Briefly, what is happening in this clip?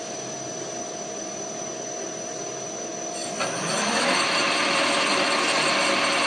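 Angeli AV-TZ vertical rotary wire coiler running and winding thin wire: a steady mechanical whir with several constant tones.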